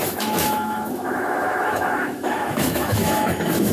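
A few scattered knocks and thumps over low room noise, the loudest near the end, as a person moves about close to the microphone.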